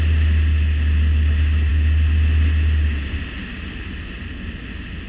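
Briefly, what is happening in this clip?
Steady road and wind noise of a car driving at speed.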